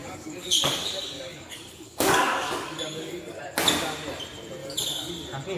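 Badminton racket strikes on a shuttlecock during a doubles rally: four sharp hits about a second and a half apart, ringing on in a large hall, the second hit the loudest.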